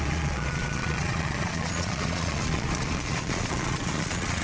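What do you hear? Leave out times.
Diesel-hauled passenger train with stainless-steel coaches passing close by: a steady rumble and rattle of wheels on the rails.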